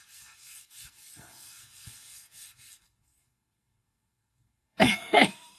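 A hand rubbing and sliding over cardstock, faint, for about three seconds. Near the end, a sudden loud burst of a woman's laughter in short breathy pulses.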